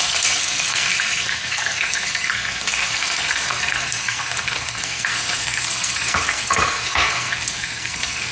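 Sliced onions dropped into hot oil in a frying pan, sizzling at once and settling into a steady, slowly easing sizzle as they begin to fry toward brown. A few sharp knocks of a spatula against the pan come about six and a half seconds in as the onions are stirred.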